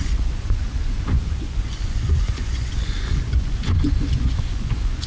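Low, uneven rumble of wind buffeting the microphone over the open sea aboard a boat, with a few faint knocks and clicks.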